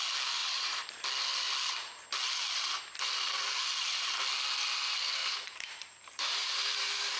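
Electric hand drill running in several bursts of one to two seconds with short breaks, as its chuck is opened and tightened on a step drill bit.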